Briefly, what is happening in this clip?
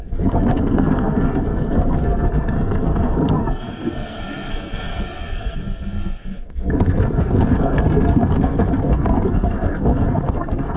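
Scuba diver breathing underwater through a regulator: a hissing inhalation with a faint whistling tone alternates with the low rumble of exhaled bubbles.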